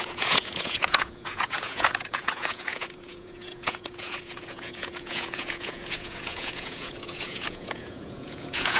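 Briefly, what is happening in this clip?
Crickets and other night insects calling steadily over a low steady hum.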